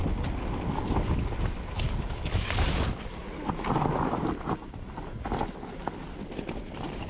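Mountain bike riding over a rough trail: wind buffeting the microphone, with irregular knocks and rattles from the bike and tyres on stones. The wind rumble eases a little past the halfway point.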